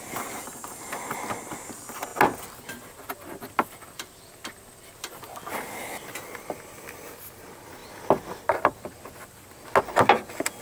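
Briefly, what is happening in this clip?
Hand tools and parts being handled during engine reassembly.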